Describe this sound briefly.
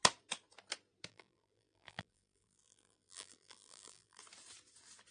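Stationery being packed into a plastic pencil box: sharp plastic clicks and taps as pieces are set in place, with stretches of paper and plastic rustling and sliding.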